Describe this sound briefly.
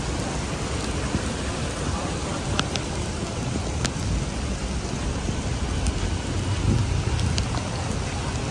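Heavy rain pouring onto a wet city street and pavement, a steady hiss with a few sharp drip ticks.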